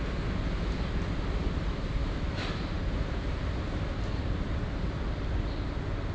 Changhe Park, North Dist., Hsinchu City - wind and Leaves
in the Park, wind and Leaves, Dog, Binaural recordings, Sony PCM D100+ Soundman OKM II